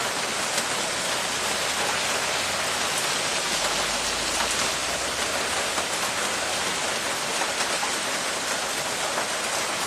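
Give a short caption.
Steady rain falling, an even hiss with scattered sharper drops ticking nearby.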